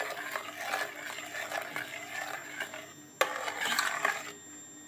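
Stirring and scraping in a saucepan of boiling crushed blackberries, working sugar in until it dissolves, with sharp clinks of the utensil on the pan about three and a half seconds in and near the end.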